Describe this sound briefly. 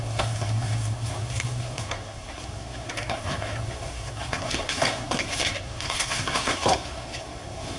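Sliding-blade paper trimmer being used on cardstock: clicks and clatter as the trimmer and card are handled and positioned, with a few short scraping strokes as the blade carriage is pushed along the rail.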